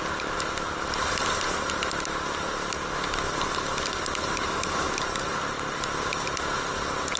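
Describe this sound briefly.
On-board sound of a Honda CB150 Invicta motorcycle underway: a steady rushing noise over the faint note of its single-cylinder engine, with many sharp crackles and taps throughout.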